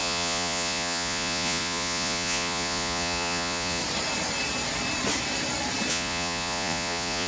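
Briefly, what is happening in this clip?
Air bubble film making machine running: a steady, loud rushing mechanical noise.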